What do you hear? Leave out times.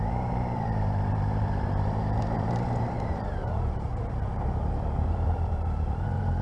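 Motorcycle engine running at low speed, its pitch swinging up and down as the throttle is opened and closed.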